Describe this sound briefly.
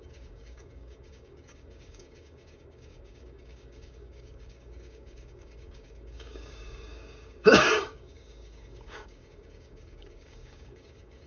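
Hand tools and parts being handled on a workbench during disassembly: a few sharp clicks.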